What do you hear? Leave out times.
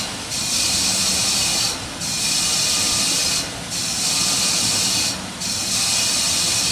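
Gas venting from the Terran 1 rocket and its launch pad.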